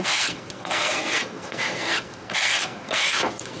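Plastic squeegee scraping across a silkscreen mesh, pushing thick copper enamel paste through onto glass, in about five short strokes.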